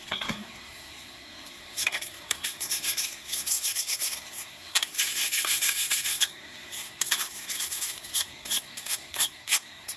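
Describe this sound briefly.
Steel wire brush scrubbing the welded seam on thin 0.7 mm stainless sheet in quick back-and-forth scraping strokes.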